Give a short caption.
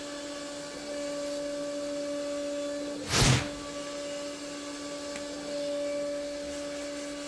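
Steady motor whine of a CNC router spindle running, holding one pitch.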